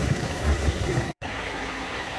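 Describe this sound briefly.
Street traffic noise with an uneven low rumble.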